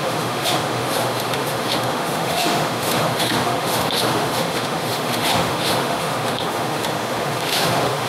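A dog gnawing a rawhide strip: irregular short crunches and clicks of teeth on the chew, roughly one every second, over a steady low hum.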